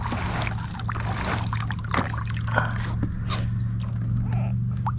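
Water trickling and lightly splashing against a kayak's hull as a paddle and pole are moved through it, with a few small knocks of gear scattered through.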